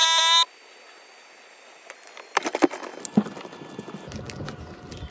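Cabela's commercial-grade vacuum sealer running with a loud, steady high whine that cuts off sharply just under half a second in. After a short quiet, the plastic vacuum bag rustles and light clicks and taps follow as the next bag is laid on the sealer.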